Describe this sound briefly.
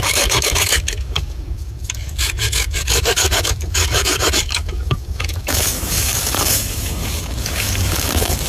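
Repeated spells of rapid dry rasping and rustling from dry branches and brush being handled and dry grass being pulled up by hand.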